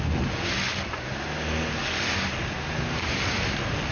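A car engine running steadily under a rushing hiss that swells about every second and a half, like wind buffeting the microphone.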